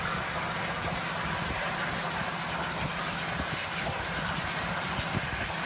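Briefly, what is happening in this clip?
CNC plasma cutter's torch cutting, a steady hiss over a low hum.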